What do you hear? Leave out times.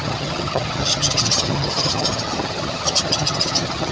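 Steady background hum.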